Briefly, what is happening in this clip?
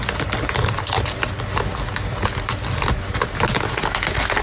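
Printed packaging bags crinkling and rustling as hands press, open and fill them, with many irregular sharp crackles.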